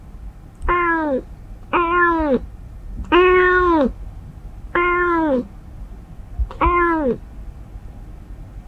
My cat has an interesting meow and likes to have conversations. My half of the chat is cut.
Recorded with a Sennheiser ME-80 going straight into a Zoom H5. Noise reduction and gain added in Audition.